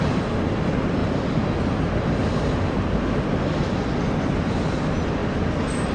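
Steady city street noise: a constant low rumble of traffic with no distinct events standing out.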